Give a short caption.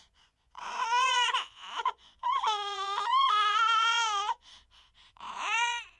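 A baby crying in a series of wavering wails separated by short pauses for breath.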